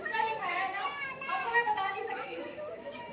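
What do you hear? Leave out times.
Speech: women's voices talking, with chatter around them.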